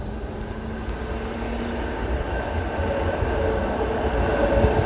Soundscapes > Urban
A tram passing the recorder in a roundabout. The sound of the tram can be heard. Recorded on a Samsung Galaxy A54 5G. The recording was made during a windy and rainy afternoon in Tampere.